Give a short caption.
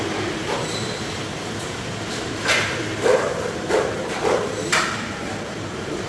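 Steady machinery rumble in a fish-processing room.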